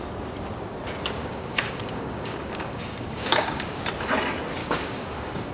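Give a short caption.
Plastic wiring connectors being unclipped from the fuel injectors of a Daewoo Matiz 0.8 engine by hand: a scattered series of clicks and scrapes.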